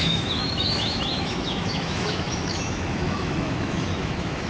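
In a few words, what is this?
bird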